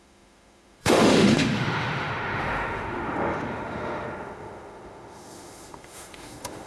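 A single hunting rifle shot fired at a feral hog about a second in: one sharp, loud report followed by a long rolling echo that fades away over several seconds.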